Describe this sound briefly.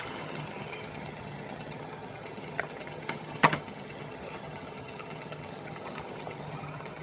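Canon imagePROGRAF PRO-1000 inkjet photo printer printing a card.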